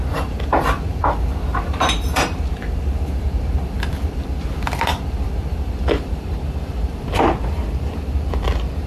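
Kitchen knife tapping and knocking on a wooden cutting board while root vegetables are peeled and cut: irregular single knocks a second or so apart, the loudest about seven seconds in. A low steady hum runs underneath.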